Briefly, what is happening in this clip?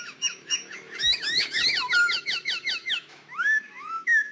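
Birds chirping and squawking in quick, repeated gliding calls, in several busy spells with short pauses, with scattered crackling clicks from a wood fire.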